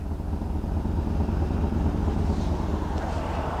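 Steady low rumble of the bus's 6.0-litre Vortec V8 gasoline engine idling.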